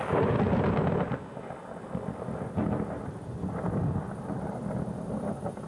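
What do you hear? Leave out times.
Thunder.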